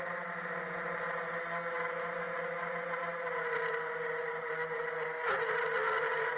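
FPV quadcopter's electric motors and propellers whining steadily, heard close from on board. The pitch sags a little about three seconds in, and the whine grows louder and rougher for about a second around five seconds in.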